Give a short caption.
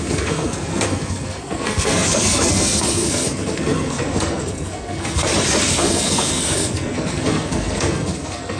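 Automatic power cord assembly machine running, with constant mechanical clatter and small clicks from its conveyor and actuators.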